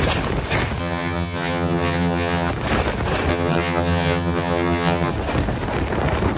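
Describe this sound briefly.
Wind buffeting the microphone over the running noise of an Indian express passenger train at speed, with frequent clacks of the wheels over rail joints and points.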